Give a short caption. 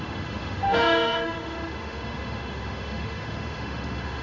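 Approaching Florida East Coast Railway diesel locomotive sounding its multi-note air horn in seven blasts, long and short, the last four in the long-long-short-long grade-crossing pattern.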